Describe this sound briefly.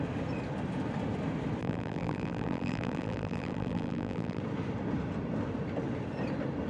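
Freight cars of a passing train rolling over the rails.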